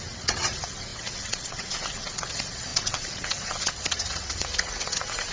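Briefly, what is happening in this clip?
Rice grains sizzling in hot oil in a pan: a steady frying hiss with frequent sharp crackles and pops, while a metal spoon stirs them.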